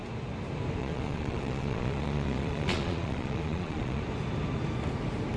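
Steady low background rumble with one short spray hiss about two and a half seconds in, from a hand-held disinfectant spray bottle.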